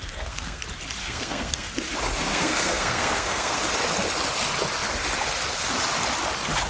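Storm wind buffeting the microphone over wind-driven waves on the reservoir, a steady low rumble with a broad rushing hiss that swells about one and a half seconds in.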